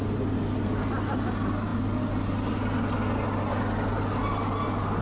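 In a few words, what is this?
engine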